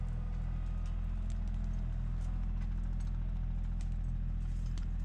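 Bobcat compact tractor's diesel engine idling steadily, with scattered light clicks and knocks over it.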